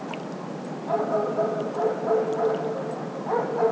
Lithuania, Utena, town park at winter
some dogs in the distance, and lonely passenger...